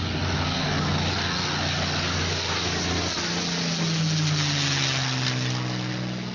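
P-51D Mustang's Merlin V-12 engine and propeller on a low fly-past: a steady drone that grows louder, then drops in pitch as the fighter passes about halfway through and begins to fade near the end.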